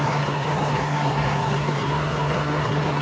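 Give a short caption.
Massey Ferguson 3095D tractor's diesel engine running steadily while pulling a four-bottom plough through a field, heard from the driver's seat.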